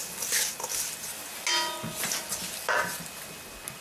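Wooden spoon tossing a bean and quinoa salad in a stainless steel mixing bowl: soft scraping and squishing, with two sharp knocks of the spoon against the bowl, about a second apart, each leaving a brief metallic ring.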